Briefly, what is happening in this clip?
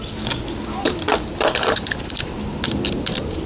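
Light metallic clicks and ticks of a small hand tool tightening the acorn nut and clamp bolt on a mountain-bike hydraulic brake's master cylinder clamp, scattered and in small clusters.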